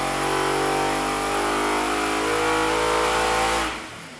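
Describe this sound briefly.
Pontiac 409-cubic-inch carbureted V8 running a full-throttle pull on an engine dyno. It winds up and grows steadily louder.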